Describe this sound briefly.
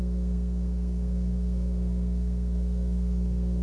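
A steady electrical hum and buzz on the audio feed: several low tones held at an unchanging pitch and level throughout.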